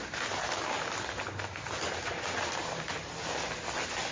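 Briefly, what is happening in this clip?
A sheet of newspaper rustling and crinkling as it is pressed onto wet spray paint and peeled off to texture the paint.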